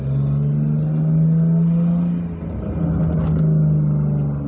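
BMW E46 engine through a full stainless steel exhaust with aftermarket headers, heard from inside the cabin as the car pulls under throttle. The pitch climbs slowly, drops briefly about two and a half seconds in, and climbs again.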